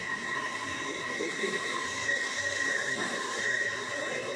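A train running past, a loud steady rail noise with several sustained high-pitched squealing tones held over it.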